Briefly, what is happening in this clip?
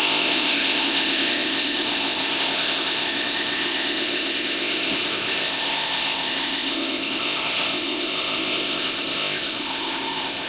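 Ruinuo CNC wood router running steadily.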